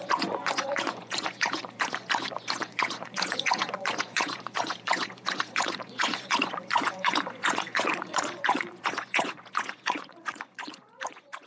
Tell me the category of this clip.
Soundscapes > Indoors